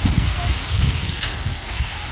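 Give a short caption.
Octopus sizzling on a hot foil-lined barbecue tray as metal tongs turn it, with a few light clicks from the tongs and an uneven low rumble underneath.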